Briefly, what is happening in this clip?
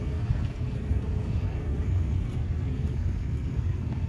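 Steady low rumble in the cabin of a Japan Airlines Airbus A350-900 on the ground before takeoff, from the airliner taxiing with its engines at idle, with a faint steady hum above it.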